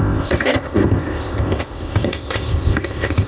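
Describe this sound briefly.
A steel combination wrench clicking and knocking against the nuts and bolts of a metal pole clamp as they are tightened, in short irregular clicks, over a steady low rumble.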